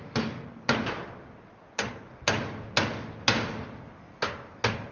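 Hammer blows on a sheet-metal roof: about nine sharp metallic strikes, roughly two a second with a pause of about a second after the first three, each followed by a brief ring from the metal.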